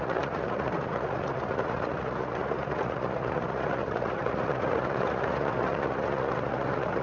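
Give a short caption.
Heavy rain heard from inside a room: a steady, muffled hiss of downpour with faint scattered drop ticks, swelling slowly a little louder.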